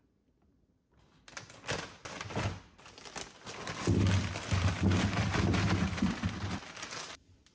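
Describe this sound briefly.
Handling a plastic bag of potatoes.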